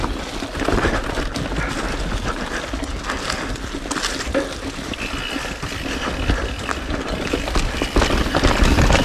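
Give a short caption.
Mountain bike ridden over a dry dirt and rocky trail: tyres crunching over dirt and stones and the bike rattling and knocking over bumps, with steady wind rumble on the microphone.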